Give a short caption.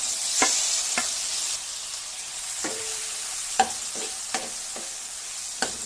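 Banana slices sizzling in hot ghee in a non-stick pan, stirred with a spatula that scrapes and knocks against the pan at irregular moments.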